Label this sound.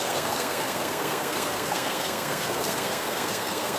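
rain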